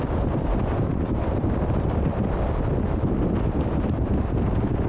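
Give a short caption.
Steady wind buffeting the microphone at sea, a continuous low rumble, with the sea washing beneath it.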